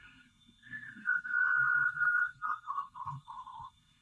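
A man whistling a few notes to himself: one longer held note, then several short notes stepping down in pitch.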